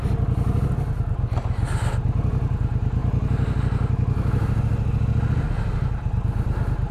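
Triumph Speedmaster's 1200 cc parallel-twin engine idling with a steady low throb as the bike rolls slowly.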